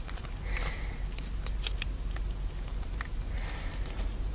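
A cat licking a paste treat from a squeeze tube: faint, scattered wet clicks and smacks, a few stronger ones in the first half-second.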